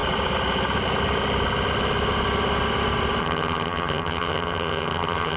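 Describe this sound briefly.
AJS 650 CSR parallel-twin motorcycle engine running under way, heard from the bike itself.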